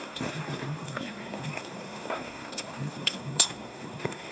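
A person eating with chopsticks: wet mouth sounds of eating, and a handful of sharp clicks of chopsticks against a dish.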